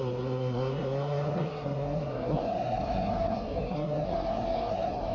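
FPV quadcopter's electric motors and propellers whining as it flies, heard from the onboard camera, the pitch drifting up and down with the throttle.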